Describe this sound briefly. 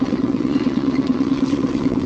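Baitcasting reel being cranked steadily under the load of a hooked walleye, its gears giving a continuous whir with a fast, even flutter.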